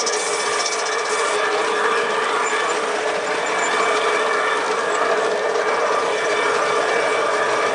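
G-scale model diesel locomotive running along a garden railway track: a steady whine of several held tones over a running hum, with a brief hiss about half a second in.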